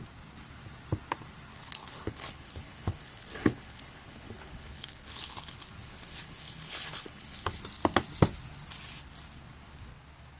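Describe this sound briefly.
Plastic shrink wrap being torn and crinkled off a boxed album, with scattered sharp clicks and taps from handling.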